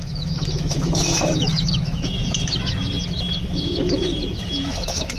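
Domestic pigeons cooing, with many short, high chirps of small birds throughout.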